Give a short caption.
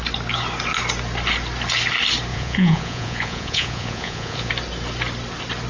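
Cooked snow crab legs being snapped and picked apart by hand: scattered sharp clicks and cracks of shell, a few louder snaps, with wet eating sounds in between.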